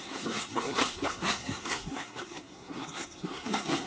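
Wooden paddle dipping and splashing in shallow water, an uneven run of short splashes as a small makeshift boat is paddled off from the bank.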